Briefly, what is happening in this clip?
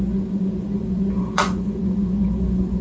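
A steady low hum runs throughout.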